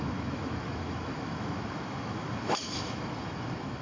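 Golf club striking a ball off the tee: a single sharp crack of the clubhead on the ball near the end, over steady low background noise.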